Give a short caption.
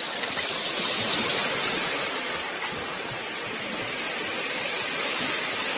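Small Baltic Sea waves lapping and washing over shallow sand at the water's edge.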